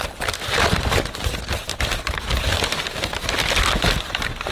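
Crumpled brown kraft packing paper rustling and crinkling as a hand rummages through it inside a cardboard box.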